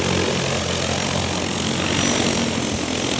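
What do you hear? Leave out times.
EAVision J100 agricultural spray drone's propellers whirring steadily as it is brought down to land.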